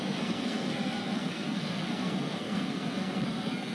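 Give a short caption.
Narrowboat's inboard engine running steadily as the boat passes below and moves away, with a low rumble and the churn of its propeller wash.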